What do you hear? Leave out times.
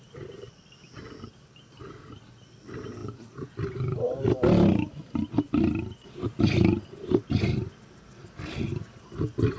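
Male lion roaring in a bout.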